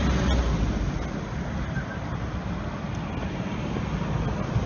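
Steady low rumble of street traffic, with no distinct events standing out.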